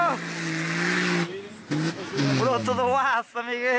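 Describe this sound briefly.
A modified off-road 4x4's engine revving up and down under heavy load as the truck climbs a steep, rocky dirt slope, its pitch rising and falling with the throttle.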